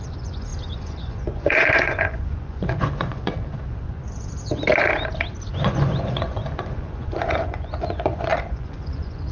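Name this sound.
food processor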